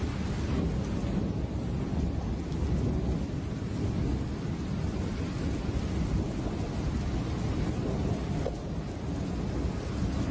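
Thunderstorm: steady heavy rain with a continuous low rumble of thunder, with no single sharp crack.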